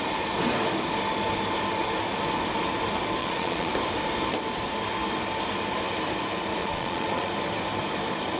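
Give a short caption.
Pet-food and fish-feed extruder running steadily under its electric motor: a constant mechanical noise with a steady whine through it.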